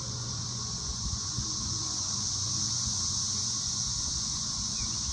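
Steady high-pitched chorus of insects, a continuous shrill hiss, over a low steady hum.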